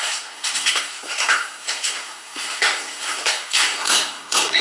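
A run of small clicks and rustles, with two sharp, loud clicks about half a second apart a little after three and a half seconds in, followed by a brief high beep.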